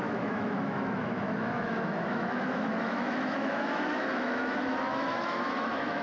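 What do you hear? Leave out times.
A pack of racing motorcycles revving and accelerating away together from the starting grid, many engines rising in pitch through the gears at once.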